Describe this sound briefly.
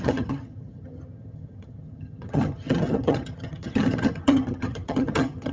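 Dishes being hand-washed in a stainless steel sink: several bursts of ceramic clattering and sponge scrubbing.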